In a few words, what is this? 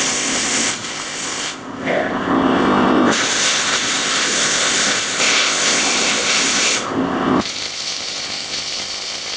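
MIG welder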